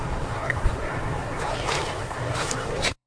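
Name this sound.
wading water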